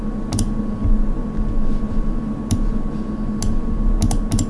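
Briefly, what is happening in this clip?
Computer mouse clicking at irregular intervals, about eighteen sharp clicks with some in quick runs of two or three, over a steady faint electrical hum.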